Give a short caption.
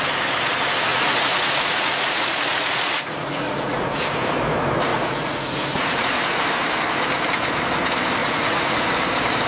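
Heavy metal-working machinery running: a dense, steady hiss over a low mechanical hum.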